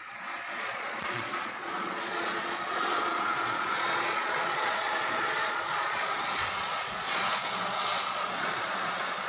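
Oxy-fuel cutting torch burning with a steady hissing rush that grows louder about two and a half seconds in. It is cutting away the lock inside an industrial washing machine to free the part so the bearing can be replaced.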